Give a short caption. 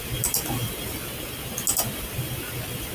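Computer mouse button clicking.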